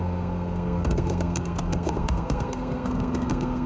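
Typing on a computer keyboard: a quiet run of quick key clicks, starting about a second in, with one louder key press in the middle.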